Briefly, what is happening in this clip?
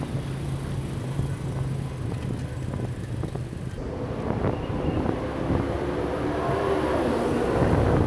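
Road traffic heard from a moving bicycle.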